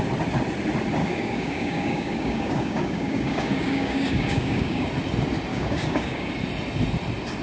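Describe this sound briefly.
Vy Class 69 electric multiple unit pulling away, its traction motors whining and rising in pitch as it gathers speed, with the wheels rumbling and clattering over the rails.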